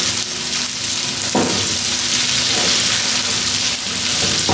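Beef mince sizzling in a frying pan as it is stirred and turned with a wooden spatula and a slotted spoon, with a steady hiss and two utensil knocks, one about one and a half seconds in and one near the end. The cooking water has boiled off, and the mince is beginning to brown in its oil.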